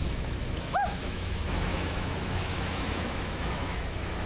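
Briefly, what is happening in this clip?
High-pressure car wash wand spraying water onto a car body: a steady, loud hiss over the low hum of the wash pump, for the first clear-water rinse.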